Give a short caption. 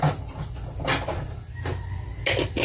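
Irregular clicks and knocks from a glass salt jar and its lid being handled while salt is added to a stockpot of water.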